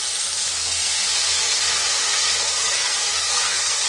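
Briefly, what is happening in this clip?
Water poured into a kadai of hot oil and fried tempering (curry leaves, green chillies, mustard seeds), flashing to steam with a loud, steady hissing sizzle.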